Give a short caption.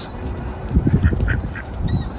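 Mallard ducks quacking and chattering close by, with a few short, high-pitched bird calls.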